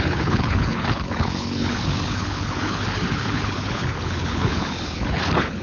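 Motorcycle engine running steadily at road speed, with wind rushing over the microphone. A brief louder rush comes near the end.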